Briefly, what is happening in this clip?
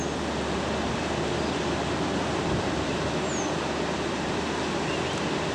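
Steady rush of distant surf and wind, with a few short, faint bird chirps over it.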